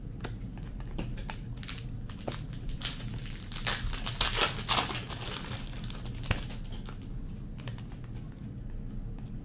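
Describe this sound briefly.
Hockey trading cards and their packaging handled by hand: three bursts of crinkling and rustling, with light clicks of cards between them.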